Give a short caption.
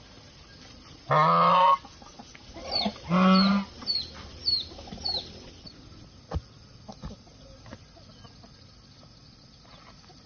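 Geese honking.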